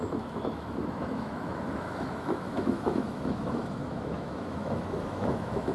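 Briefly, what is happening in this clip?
Steam locomotive working in the distance, its exhaust beats coming through a low rumble and slowly growing louder.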